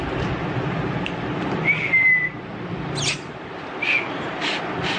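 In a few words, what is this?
dog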